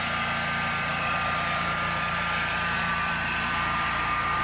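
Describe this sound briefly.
Wright Stander stand-on mower's engine running steadily as the mower drives across the lawn with its blades disengaged.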